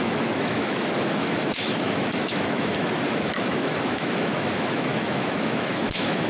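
Dry sticks and twigs snapped by hand: a handful of short, sharp cracks, the loudest about six seconds in, over a steady rushing hiss.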